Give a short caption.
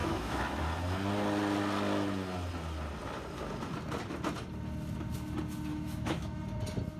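Conmach BlockKing-09MS concrete block machine running production cycles over a steady hum.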